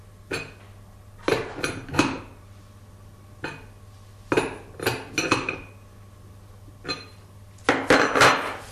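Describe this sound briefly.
Open-ended steel spanner clinking against the hex of a pull stroke setter as it is re-seated and turned again and again, winding the setter into the head of an Avdel 73200 hydraulic installation tool.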